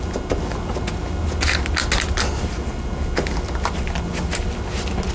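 Hands pressing down on layered, buttered phyllo dough sheets and the parchment paper lining the pan: faint, scattered crinkles and rustles, with a few sharper clicks about two seconds in.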